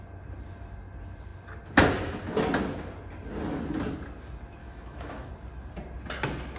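Picking at a vertical carousel: a sharp plastic clack about two seconds in, a smaller knock just after, then rustling and a lighter click as small items are taken from plastic bins and put into a plastic crate, over a steady low machine hum.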